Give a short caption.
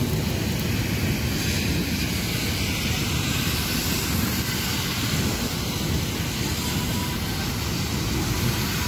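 Heavy rain pouring steadily.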